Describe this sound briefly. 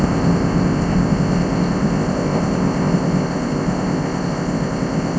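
Steady rushing noise of wind and flowing river water.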